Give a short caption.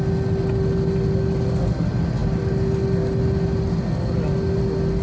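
Jet airliner cabin noise while taxiing: a steady engine hum and rumble at a constant level.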